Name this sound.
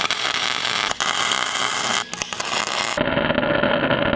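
grinder and welder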